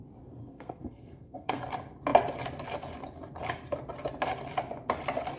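A spoon stirring lemonade in a plastic pitcher, with irregular clinks and knocks against the sides starting almost one and a half seconds in. The stirring dissolves the sugar just added.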